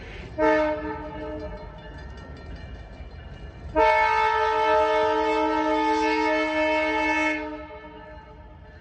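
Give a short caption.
Multi-chime air horn of a Canadian Pacific EMD GP20C-ECO locomotive.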